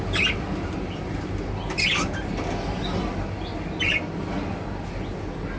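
Budgerigars in a cage giving short, sharp chirps, four brief calls about two seconds apart, over a steady low hum.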